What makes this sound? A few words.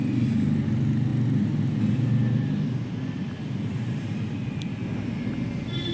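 traffic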